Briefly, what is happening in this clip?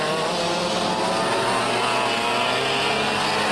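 Several IAME X30 125cc two-stroke kart engines revving up and down as the karts race past, their pitches overlapping, rising and falling.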